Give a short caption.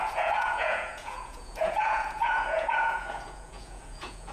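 An animal calling in long runs of quick, pulsed cries, broken by short pauses.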